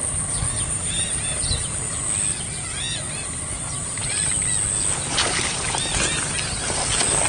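Small birds chirping in short repeated calls over a steady high-pitched hum, with a few sharp clicks about five seconds in and again near the end.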